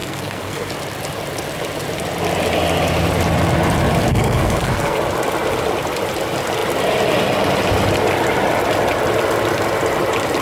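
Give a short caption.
Heavy rain pouring down steadily on an asphalt-shingle roof and leafy bushes, a dense even hiss.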